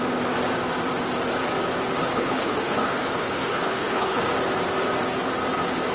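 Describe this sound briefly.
Plastic film washing and recycling line machinery running steadily.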